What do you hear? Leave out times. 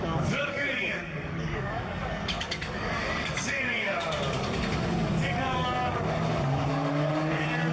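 Rallycross race cars running on the track, their engines revving up and falling back through the gears, over a steady noise of engines and tyres.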